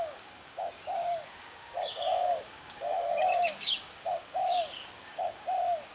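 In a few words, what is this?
dove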